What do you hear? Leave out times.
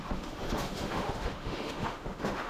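Mountain bike descending a dirt forest trail: tyres rolling over dirt and roots with frequent knocks and rattles as the bike hits bumps, over a steady low rumble of wind on the microphone.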